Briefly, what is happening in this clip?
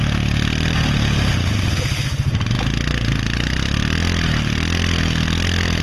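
Yamaha Grizzly ATV engine running under load as its tyres spin and throw mud in a deep rut.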